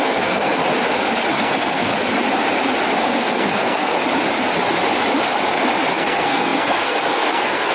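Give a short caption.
Fast-flowing floodwater rushing through a narrow gap into a flooded street, a steady loud rush of water.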